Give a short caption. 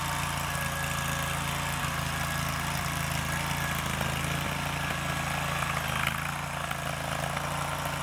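Engine of a new AGROTK ride-on tracked mini skid steer loader running steadily while the machine is driven and its bucket raised.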